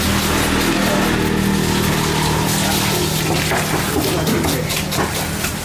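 Busy work-floor din: a motor running with a steady low hum under a loud noisy wash, with voices talking in the background.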